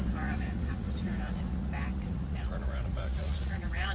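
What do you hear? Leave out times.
Car driving slowly across a wooden-plank suspension bridge deck, its tyres rumbling and clattering over the loose boards, with the engine running beneath.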